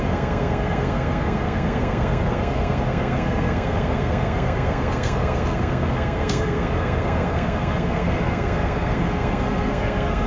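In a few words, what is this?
diesel locomotive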